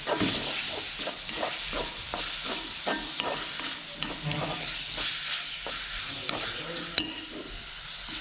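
Diced chicken and onion sizzling in hot oil in a metal pan while a wooden spoon stirs and scrapes, making a quick run of short scrapes and knocks. The stirring stops and the sizzle quietens over the last couple of seconds, with a couple of sharp clicks near the end.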